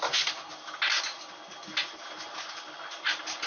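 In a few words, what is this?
screw removal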